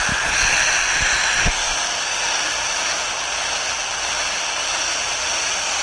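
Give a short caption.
Round-bale wrapper running, turning a hay bale as the stretch film unrolls onto it: a steady mechanical whir and rush.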